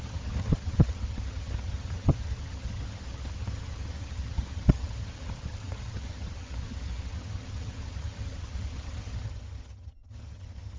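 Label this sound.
film noise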